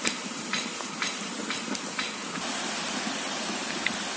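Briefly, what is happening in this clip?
Pot of crayfish broth at a rolling boil, bubbling and hissing steadily with scattered small pops.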